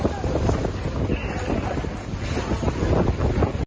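Fire hose jets spraying water into a burning building: a loud, steady rush with dense crackling, and wind buffeting the microphone. The sound drops out briefly just before the end.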